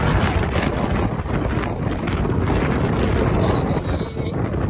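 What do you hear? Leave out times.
TVS Ntorq 125 scooter ridden at speed: wind rushing over the microphone on top of the running engine and road noise.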